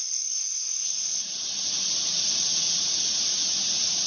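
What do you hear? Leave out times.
Outdoor nature ambience that changes abruptly with each shot. First comes a steady hiss.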